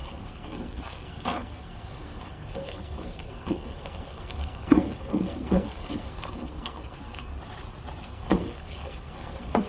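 Wooden spatula stirring a dry, crumbly flour mixture in a metal pan: faint scraping with a few soft knocks against the pan.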